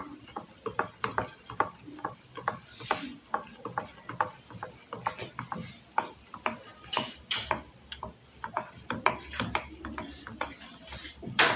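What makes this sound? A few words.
stirring spoon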